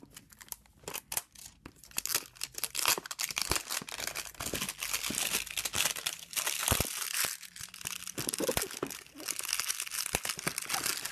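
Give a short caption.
Plastic shrink-wrap being torn and peeled off a cardboard product box.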